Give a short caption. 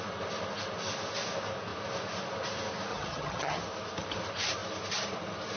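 Steady background hum.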